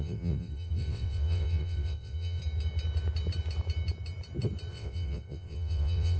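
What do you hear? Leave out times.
Diesel freight locomotive's air horn sounding the grade-crossing signal: two long blasts, a short one.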